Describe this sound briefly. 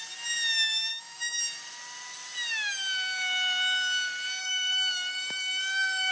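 Electric plunge router running with a high whine as its bit routs the edge of a pine tabletop, the pitch sagging a little under load and rising as it comes free. The whine stops and restarts abruptly a few times.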